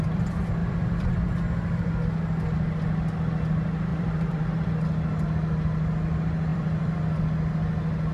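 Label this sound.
bulldozer engine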